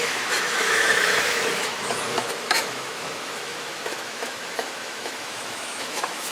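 A cleaver knocking against a wooden cutting board as cooked pork offal is sliced, a few separate sharp taps at uneven intervals over a steady background of street and traffic noise that swells about half a second in.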